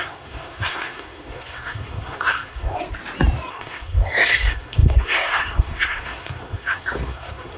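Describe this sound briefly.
Footsteps and rustling on a dirt and grass hillside path.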